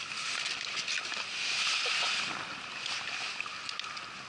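Water sloshing around a kayak hull, with a swell of splashing about two seconds in, and a few sharp metallic clicks and knocks as a caught bluefish is handled with a metal lip gripper and pliers; the loudest pair of clicks comes near the end.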